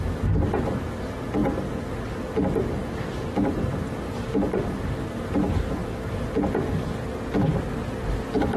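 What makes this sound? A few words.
clock motor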